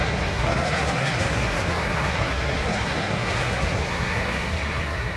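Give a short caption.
Tokaido Shinkansen high-speed train passing at speed.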